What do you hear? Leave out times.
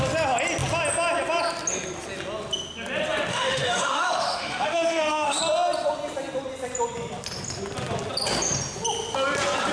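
Basketball dribbled on a hardwood court in a large indoor sports hall, with players' voices calling and shouting on and off throughout.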